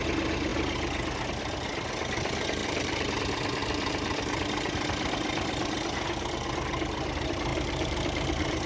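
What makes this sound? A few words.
truck engine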